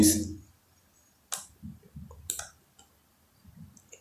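Two computer mouse clicks, about a second apart, with a few faint ticks between them.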